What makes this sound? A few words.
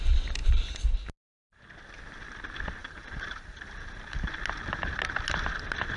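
mountain bike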